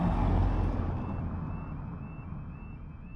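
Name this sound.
level crossing alarm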